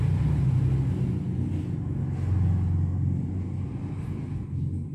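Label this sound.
vehicle engine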